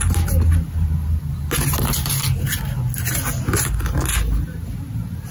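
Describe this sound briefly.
Tarot cards being handled and slid off a deck one at a time: faint papery swishes and light clicks of card stock, scattered irregularly a dozen or so times.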